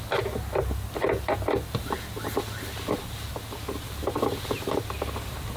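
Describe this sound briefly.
Hands working on a van cab's interior trim around the windscreen pillar and headliner.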